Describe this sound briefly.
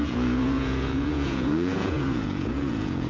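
KTM motocross bike's engine, heard close up from the bike, revving up and backing off over and over as it is ridden around a dirt track. Its pitch climbs and falls repeatedly with the gear changes and throttle.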